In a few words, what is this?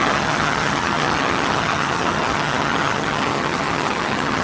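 ambient noise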